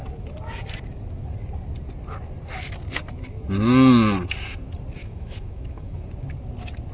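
A short, low hum rises and then falls in pitch about three and a half seconds in, over a steady low rumble.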